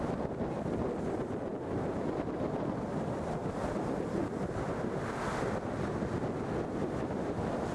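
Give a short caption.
Strong wind buffeting the microphone over rough, stormy sea surf surging and breaking against a stone sea wall: a steady, loud rush.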